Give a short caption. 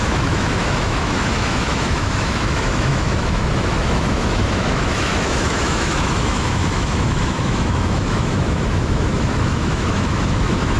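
Ocean surf at a river mouth at high tide, water rushing in and washing against a concrete-block wall, with wind buffeting the microphone.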